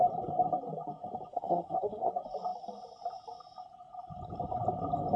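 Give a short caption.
Scuba regulator breathing heard underwater: a short hiss of inhalation through the demand valve.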